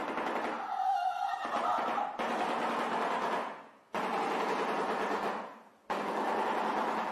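Shoebill clattering its bill: three long bursts of rapid rattling, like machine-gun fire, with short pauses between them.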